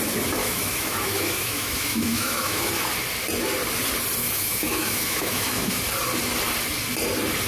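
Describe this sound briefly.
Steel spoon stirring and knocking against a frying pan of curry masala.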